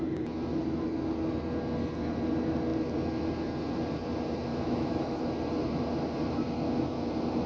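Jet airliner cabin noise in flight: a steady rush of engine and airflow noise with a low, steady hum underneath.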